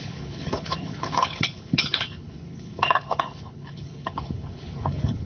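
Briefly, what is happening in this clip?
Irregular metallic clinks and knocks of a steel T-handle socket wrench being handled, lifted off and fitted back onto the impeller nut of a rusty water pump's cast-metal body, some strikes ringing briefly.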